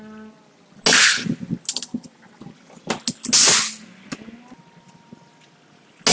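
Brocock Ghost pre-charged pneumatic air rifle firing three shots about two and a half seconds apart, each a sharp crack with a short fading tail, with small clicks between the shots.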